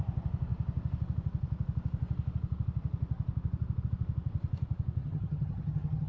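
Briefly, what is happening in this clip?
Bajaj Boxer's single-cylinder four-stroke engine running steadily under way.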